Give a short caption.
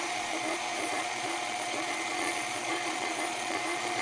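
Electric kitchen mixer running steadily with an even motor hum, beating mashed bananas into a banana bread batter of creamed butter, cream cheese, sugar and eggs.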